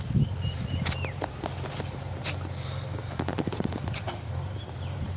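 Footsteps and rustling of moringa leaves and stems as someone walks between the plants, with a cluster of sharp snaps and clicks about three and a half seconds in. Underneath runs a steady high insect drone.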